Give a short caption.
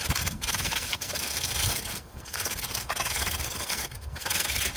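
Garden rake dragged through grass and soil.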